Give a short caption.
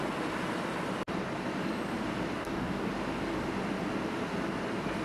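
Fertagus Series 3500 double-deck electric train arriving and braking along a station platform.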